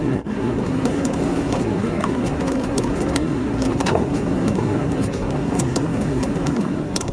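Scattered light clicks and taps over a steady low hum, from wooden picture-frame mouldings being handled and set together.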